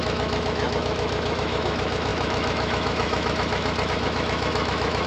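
Engine of a wooden motorboat running steadily at cruising speed, a rapid, even low pulsing beat.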